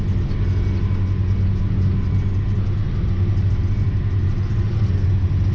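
A John Deere 9620T track tractor's 12.5-litre turbocharged diesel running steadily under load while pulling a disk, heard from inside the cab as an even, low drone.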